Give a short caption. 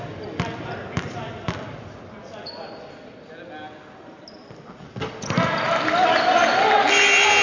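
Gymnasium sound during a stop in a basketball game: scattered voices and a basketball bouncing on the hardwood floor, echoing in the hall.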